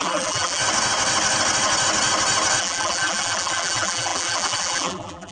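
A click, then an electric starter cranking the sawmill's cold gas engine with the choke out for about five seconds. It runs at an even, pulsing rhythm without the engine catching, then stops.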